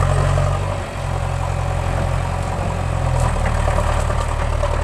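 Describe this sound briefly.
Diesel engine of a JCB 3DX backhoe loader running, its revs rising and falling several times as the front loader bucket works.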